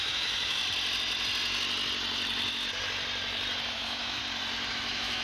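Honda CBR1000RR-R Fireblade's inline-four engine running loud and steady, with no change in pitch.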